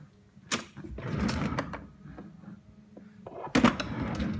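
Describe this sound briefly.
Kitchen drawers pulled open and pushed shut while the metal and plastic utensils inside rattle and clatter as someone rummages through them.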